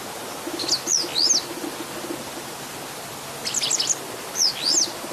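Japanese wagtail singing: two short phrases of high, quickly rising and falling notes, the first about a second in and the second about four seconds in.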